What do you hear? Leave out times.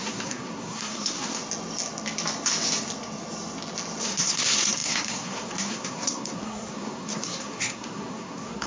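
Plastic zip-top bag crinkling and rustling, with clicks and knocks from a plastic powder bottle being opened and handled as feather powder is poured into the bag. The rustles come in many short, irregular spurts over a steady low hum.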